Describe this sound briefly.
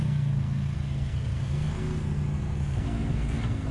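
Side-by-side UTV engine running under load as it climbs a rocky ledge, its pitch easing slightly down.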